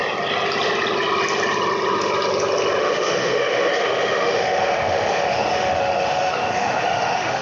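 Steady rush of a shallow mountain creek running over rocks.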